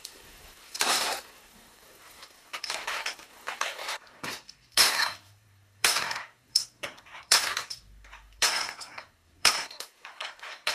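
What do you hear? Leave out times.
Handfuls of small plastic dominoes clattering as they are gathered up and dropped into clear plastic storage tubs, in irregular rattling bursts with short pauses between.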